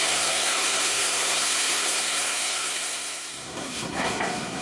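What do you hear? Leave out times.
Scroll saw cutting a thin wooden fretwork piece.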